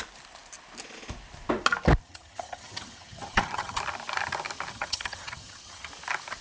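Ice cubes dropped into a glass jug of freshly mixed sparkling lingonberry drink and stirred, clinking and knocking against the glass over the fizz of the mineral water. The loudest knocks come in a cluster a little over one and a half seconds in.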